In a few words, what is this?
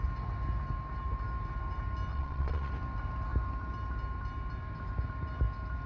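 crossing alarm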